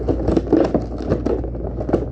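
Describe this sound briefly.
Cardboard toy box with a clear plastic window being handled and pried at: irregular crinkling of the packaging with scattered small knocks and clicks.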